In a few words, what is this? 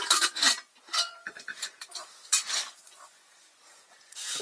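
scraping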